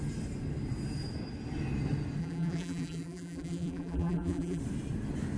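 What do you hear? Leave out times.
Double-stack intermodal container cars rolling past: a steady rumble of steel wheels on rail, with a few brief, faint high-pitched wheel squeals here and there.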